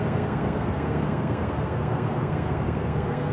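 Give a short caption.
Steady low drone of ship engines.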